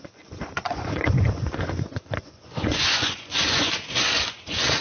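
Short stiff-bristled hand broom sweeping a dirt yard in regular swishing strokes, about two a second, starting about three seconds in. Before that come a few scrapes and knocks.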